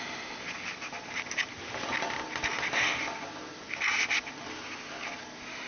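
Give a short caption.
Handling noise.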